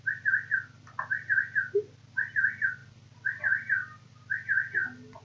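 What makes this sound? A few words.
bird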